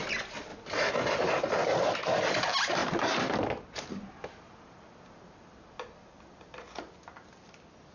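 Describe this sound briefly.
A large cardboard box being cut open with a blade and its flaps pulled apart: irregular scraping and rubbing of cardboard with sharp knocks.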